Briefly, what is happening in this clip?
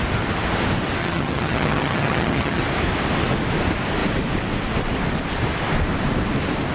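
Heavy wind-driven storm waves breaking and washing up a shallow lake beach, with strong wind buffeting the microphone: a steady, deep rush of surf and wind.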